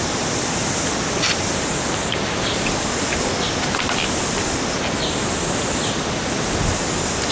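Insects calling in the bush: a steady, high-pitched rapid pulsing, about four or five pulses a second, with a higher hissing buzz that swells in and out in stretches of a second or two. A couple of faint clicks sound about one and a half and three and a half seconds in.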